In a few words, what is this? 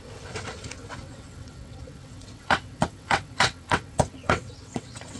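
knife chopping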